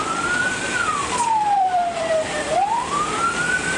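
Wailing siren, its pitch rising for about a second and then falling slowly, repeating about every three seconds, over a steady low rumble.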